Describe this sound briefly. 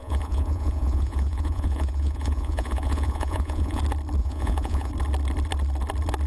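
Steady, loud low rumble of wind and ride vibration on the microphone of a camera carried on a mountain bike over a rough dirt trail, with a few short knocks from jolts.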